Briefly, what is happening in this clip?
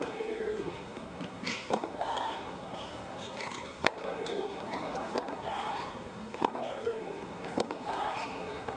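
Tennis rally.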